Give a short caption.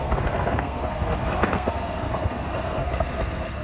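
Goods truck driving at highway speed, a steady road and engine rumble with wind buffeting the microphone at the open cab window and light rattling.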